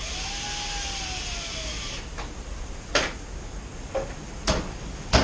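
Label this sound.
drill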